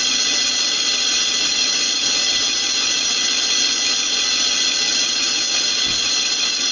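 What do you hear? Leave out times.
Gural cheese slicer's circular blade being sharpened while it spins. A low motor hum.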